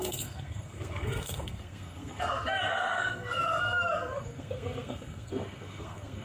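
A rooster crowing once, about two seconds in: a call lasting nearly two seconds that breaks into two parts. A few faint clicks come before it.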